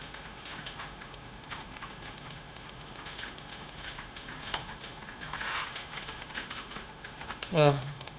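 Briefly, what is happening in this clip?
Light, irregular clicking of a computer keyboard and mouse, in scattered runs.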